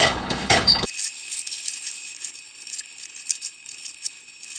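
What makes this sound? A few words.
metal clinks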